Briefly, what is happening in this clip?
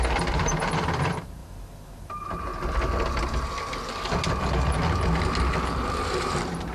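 Lego Powered Up train motors running, with a steady whine and wheels rattling on plastic track.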